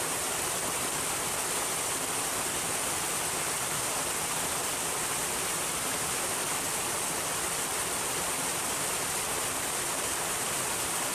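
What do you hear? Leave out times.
Small mountain stream rushing and splashing steadily.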